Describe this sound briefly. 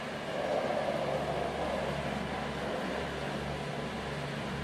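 Bombardier Voyager diesel multiple unit passing, its underfloor diesel engines running with a steady low hum over rail noise.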